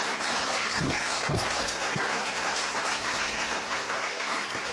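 Audience applauding: dense, steady clapping, with a few low thumps in the first half.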